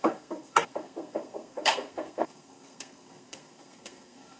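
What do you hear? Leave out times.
Coffee-making clatter: a run of clinks and taps of metal and glass as ground coffee goes into an espresso portafilter.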